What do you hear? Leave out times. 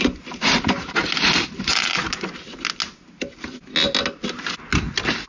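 Rustling and scraping of hands working an LED tube light's cord and plastic fittings under a kayak seat, in short irregular bursts with a few sharp clicks.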